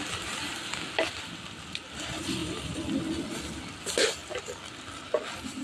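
Wooden spatula stirring leafy greens as they sizzle in an earthenware pot, with a few sharp knocks of the spatula against the clay pot, the loudest about four seconds in.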